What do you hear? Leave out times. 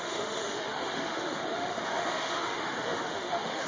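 Ice-rink ambience.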